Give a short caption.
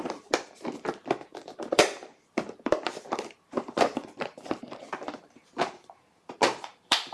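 Clear plastic compartment storage box being handled.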